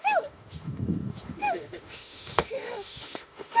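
A shepherd-type protection dog inside a car gives two short, high barks at a man at its open door, with a sharp knock about two and a half seconds in.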